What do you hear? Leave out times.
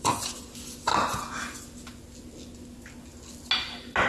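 Wooden spoon knocking and scraping in a ceramic bowl while stirring softened cream cheese with shredded white cheddar, with a small bowl set down on the counter: about five short, sharp knocks spread over faint scraping.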